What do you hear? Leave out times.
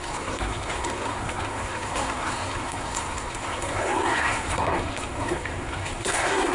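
Thick curry gravy simmering quietly in the pan.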